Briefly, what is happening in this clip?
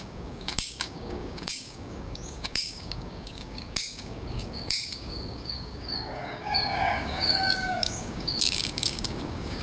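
Shimano ST-TX30-7R seven-speed indexed thumb shifter clicking as its lever is worked through the gear positions.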